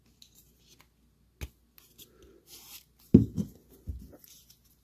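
A wooden dowel pushes a nitro card down into a plastic 12 gauge shotgun hull onto the black powder charge, with quiet scraping and rubbing of wood on plastic. There is a sharp click about one and a half seconds in and a few dull knocks around three and a half seconds in.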